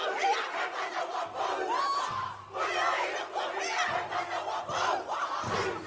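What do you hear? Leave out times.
Kapa haka group performing a whakaeke: many voices chanting and shouting haka calls in unison, punctuated by frequent sharp strikes of stamping and body slapping.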